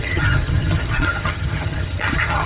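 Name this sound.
voice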